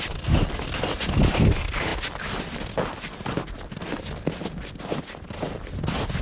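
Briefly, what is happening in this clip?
Wind buffeting the microphone in uneven gusts, with scattered crackling.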